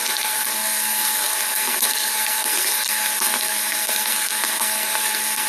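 Diced carrot pieces dropping and clicking into the stainless steel inner pot of an Instant Pot, with a knife and fingers tapping and scraping pieces across a wooden cutting board. These are scattered light clicks, the sharpest about one and a half seconds in, over a faint steady electrical hum.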